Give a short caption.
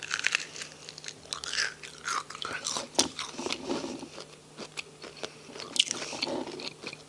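Crunching and chewing of crispy fried onion rings: an irregular run of sharp, crisp crackles as each bite is chewed.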